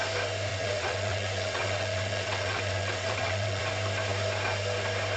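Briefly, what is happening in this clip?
Hoover CA232 front-loading washing machine's motor starting up and turning the drum in a wash. A steady motor hum and whine, with the wet laundry and water sloshing and knocking irregularly in the drum.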